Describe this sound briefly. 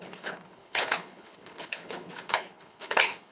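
Scissors snipping through fiberglass cloth around the edge of a set epoxy mould.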